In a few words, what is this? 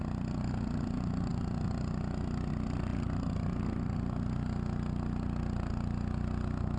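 garden tractor engine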